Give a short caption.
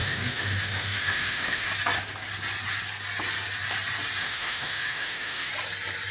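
Handheld yellow spray machine hissing steadily as it sprays tick medicine over a cow's hide, with a low steady hum underneath.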